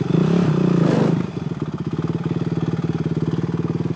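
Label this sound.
ATV engine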